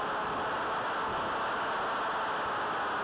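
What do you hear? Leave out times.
Steady rushing noise picked up by the camera on board a Firebird Stratos electric RC plane in flight: its motor and propeller mixed with airflow over the camera, unchanging throughout.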